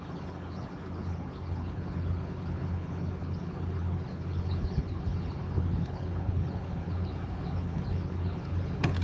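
Outdoor ambience: a steady low hum, with faint scattered chirps of small birds in the background and one sharp click about eight and a half seconds in.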